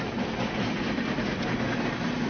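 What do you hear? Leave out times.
Freight train of hopper cars rolling past on the nearby track: a loud, steady rumble of wheels on rails, heard from inside a car's cabin.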